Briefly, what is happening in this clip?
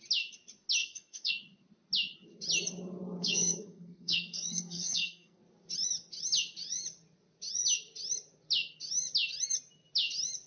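Bird-lure recording of small songbird calls, Javan ciblek (bar-winged prinia) and kolibri (sunbird), used to draw small birds in.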